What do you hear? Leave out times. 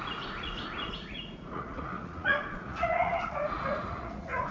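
A pack of rabbit hounds baying faintly while running a rabbit: many short, overlapping bawls and yelps that keep up without a break.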